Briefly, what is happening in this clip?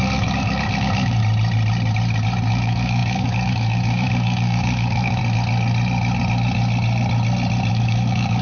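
Zenvo supercar's V8 idling steadily.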